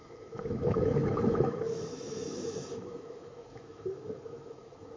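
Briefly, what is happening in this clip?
Scuba diver breathing through a demand regulator underwater: four breaths, each a rumbling burst of exhaled bubbles and a hissing inhale.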